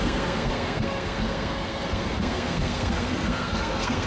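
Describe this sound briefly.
Passenger train coaches rolling past close by: a steady rumble of wheels on rails, with irregular knocks as the wheelsets run over the track.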